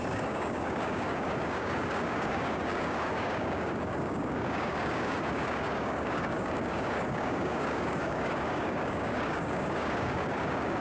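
Loud, steady wind rush buffeting the microphone of a moving motorcycle, with the bike's running noise underneath.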